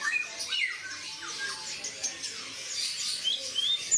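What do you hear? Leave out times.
Many caged songbirds chirping and whistling at once, a dense chorus of short overlapping notes that slide up and down in pitch.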